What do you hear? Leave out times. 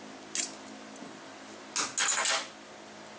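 Steel rule and square clinking and sliding against the cast-iron table saw top.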